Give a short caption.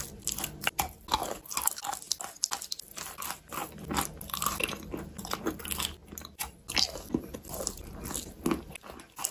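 Biting and chewing a lump of Lerkin chalk coated in wet clay paste: many crisp crunches in quick succession as the chalk breaks between the teeth.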